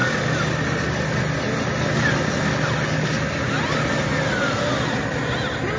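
Remote-control scale excavator's motor running with a steady hum while it digs and lifts a bucket of soil.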